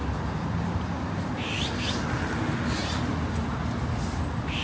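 Short, high bird chirps a few times, over a steady low hum of the street.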